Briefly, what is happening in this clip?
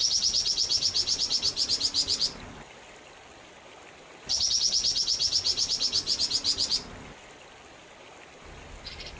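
Male flamboyan bird singing.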